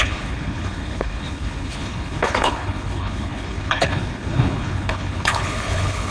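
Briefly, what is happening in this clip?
Semi-automatic round-bottle labeling machine at work on metal aerosol cans.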